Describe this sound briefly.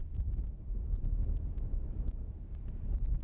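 Loud, low, buffeting rumble with scattered crackles on the camera's microphone, the strange noises the camera is making.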